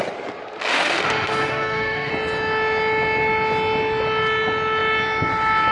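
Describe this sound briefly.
Fireworks going off.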